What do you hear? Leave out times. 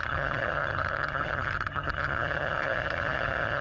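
IMCA Modified dirt-track race car's V8 engine running hard at racing speed. It is heard from inside the cockpit as a loud, steady drone with no let-up.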